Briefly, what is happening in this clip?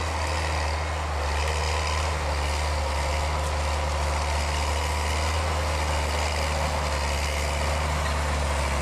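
New Holland T7060 tractor's six-cylinder diesel engine running steadily under load while pulling a reversible plough.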